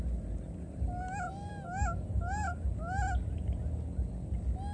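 Infant macaque giving short, arched, high coo calls: four in quick succession, then one more near the end. A steady low rumble runs underneath.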